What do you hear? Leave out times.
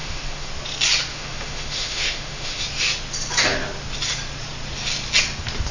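A cleaver blade cutting and shaving the peel off green bananas: a string of short, crisp scraping cuts at uneven intervals.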